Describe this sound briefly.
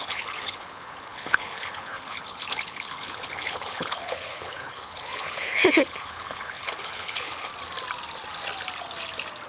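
Water from a garden hose running over a wet dog and trickling and splashing into a plastic basin of water.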